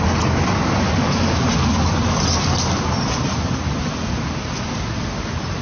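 A steady low rumbling noise that eases slightly toward the end, with a few brief high-pitched sounds about two to two and a half seconds in.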